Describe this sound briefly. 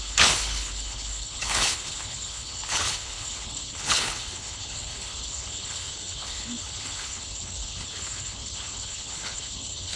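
Long-handled cane cutter swung through tall grass and weeds.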